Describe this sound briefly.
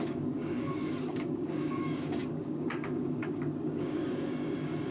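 Electric log splitter converted to a forge press: its electric motor and hydraulic pump run steadily with a loud hum while the ram squeezes a red-hot Damascus steel billet between the dies.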